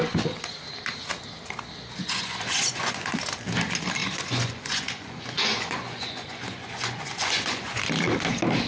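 Soft, scattered scrapes and knocks of a knife and fingers digging flesh out of a hollowed-out watermelon, with a spoon and a plastic cup clinking; a louder cluster of knocks about eight seconds in.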